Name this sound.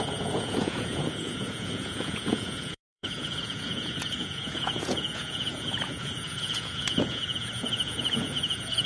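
insects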